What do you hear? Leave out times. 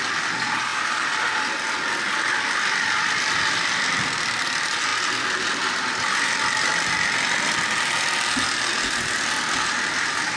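Lionel 58 rotary snowplow running on three-rail O gauge track: a steady mechanical whir and gear chatter from the toy's electric motor, with a few faint clicks.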